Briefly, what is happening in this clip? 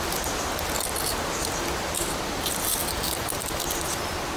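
Scattered short clicks, crackles and scrapes of hands and a small hand tool working in dry leaf litter and soil to dig up forest seedlings, over a steady background hiss.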